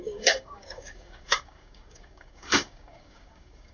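Three short, sharp clicks over quiet classroom background, about a second apart; the third is a fuller knock.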